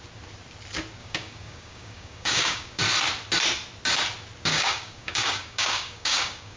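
Cordless drill run in about eight short bursts, roughly two a second, starting about two and a half seconds in, driving out the screws that hold a subwoofer speaker in its box. Two light clicks come about a second in.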